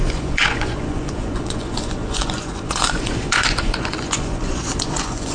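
Hands handling a small clear plastic case and unwrapping tissue paper. Scattered small clicks and paper crinkles, the sharpest just after the start and about three and a half seconds in.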